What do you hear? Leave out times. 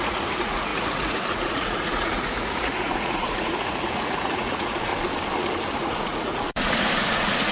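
Mountain creek water rushing steadily.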